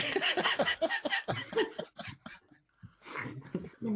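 Men laughing hard, a run of quick, hoarse bursts through the first two seconds, then scattered chuckles and a breathy exhale near the end.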